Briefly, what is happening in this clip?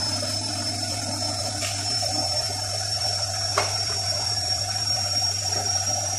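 A red onion being peeled and cut on a plastic cutting board: a few sharp clicks and knocks.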